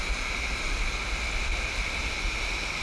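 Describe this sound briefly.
Surf washing over the shallows of a sandy beach, a steady hiss of foam and water, with a low rumble and a few sharp bumps of wind on the microphone.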